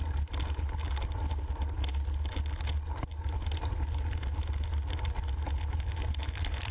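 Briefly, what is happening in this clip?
Steady, loud low rumble of a ride along a rough gravel track, with frequent small knocks and rattles from the jolts over stones.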